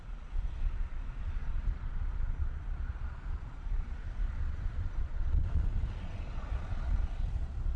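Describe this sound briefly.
Twin-engine business jet taking off and climbing away: steady jet engine noise with a high whine, over a heavy, gusting low rumble of wind on the microphone.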